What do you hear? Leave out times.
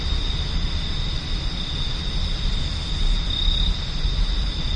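Night ambience: a low steady wind rumble under continuous cricket trilling.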